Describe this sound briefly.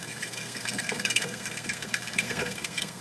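Teddy bear hamster running in a plastic exercise wheel.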